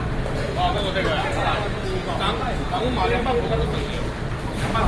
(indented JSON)
{
  "title": "十甲旺市場, East Dist., Taichung City - Walking in the market",
  "date": "2017-03-22 09:12:00",
  "description": "Walking through the market",
  "latitude": "24.15",
  "longitude": "120.70",
  "altitude": "94",
  "timezone": "Asia/Taipei"
}